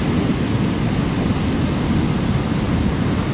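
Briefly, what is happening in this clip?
Ocean surf breaking on a sandy beach: a steady, continuous wash of waves with a deep rumble and no distinct single crashes.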